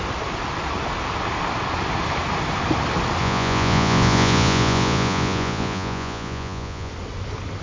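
Wind blowing across the microphone, swelling into a gust about three and a half to five and a half seconds in and then easing off.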